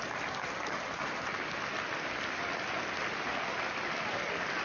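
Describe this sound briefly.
Large football stadium crowd applauding together in sustained clapping, a tribute applause for the 21 victims of the 1974 Birmingham pub bombings.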